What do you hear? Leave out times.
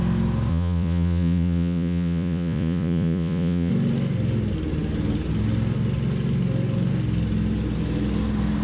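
Petrol walk-behind lawn mower engine running steadily, its pitch shifting slightly now and then.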